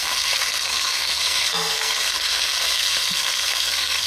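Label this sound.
frying chicken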